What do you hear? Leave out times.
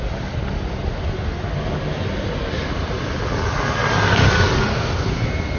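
A road vehicle passes close by.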